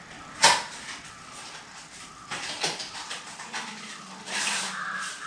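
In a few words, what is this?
knock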